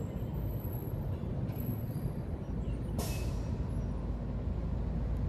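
City street traffic running steadily, with a short, sharp hiss of air about three seconds in from a heavy vehicle's air brake.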